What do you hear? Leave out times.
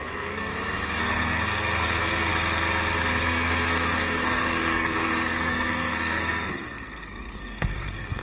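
Paramotor engine and propeller running.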